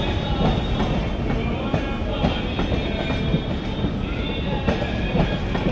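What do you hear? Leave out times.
Humsafar Express passenger train, an electric locomotive and its LHB coaches, rolling past at departure: a steady rumble and clatter of wheels on the track, with brief high-pitched wheel squeals now and then.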